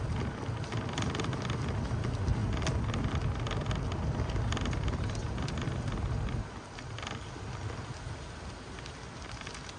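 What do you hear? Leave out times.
Outdoor street noise.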